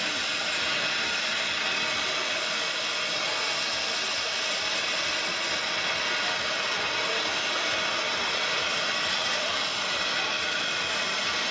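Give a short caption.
Machinery running steadily and loudly: a dense, even mechanical noise with several steady tones through it.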